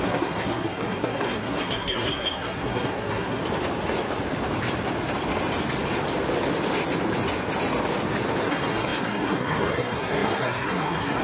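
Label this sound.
steam train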